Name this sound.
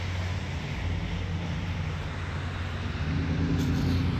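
motor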